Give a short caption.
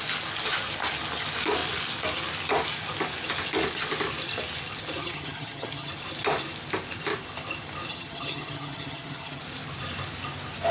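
Wooden spatula stirring a thick tomato-onion masala in a frying pan, knocking and scraping against the pan at irregular intervals over a steady frying sizzle as the spiced masala cooks down.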